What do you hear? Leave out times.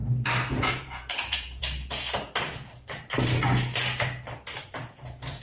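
Plastic clicks, knocks and rattles as the auxiliary handle of a Parkside PRT 550 A3 electric grass trimmer is fitted onto its shaft and its locking knob is worked.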